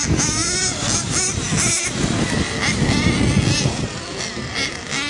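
Radio-controlled model motorcycles racing, their motors running at high pitch and rising and falling repeatedly as the throttle opens and closes.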